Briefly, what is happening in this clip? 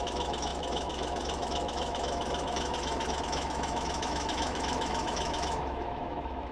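Inboard engine of a pompong, a small wooden boat, running with a fast, steady knock.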